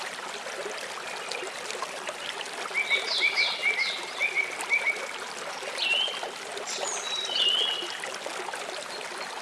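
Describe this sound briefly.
Nature ambience track of a steady running stream.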